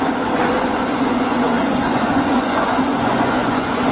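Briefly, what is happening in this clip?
Model railroad freight trains running on the layout.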